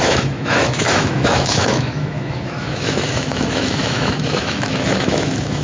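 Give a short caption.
Moulded domes of dry yellow sand crunching as hands squeeze and break them.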